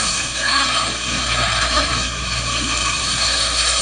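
Ryobi bench grinder running steadily, a short piece of cut steel tube held to its wheel to grind the rough cut edges smooth.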